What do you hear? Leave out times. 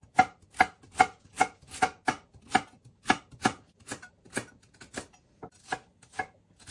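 Chef's knife chopping carrots and onion on a Boos Block end-grain wooden cutting board.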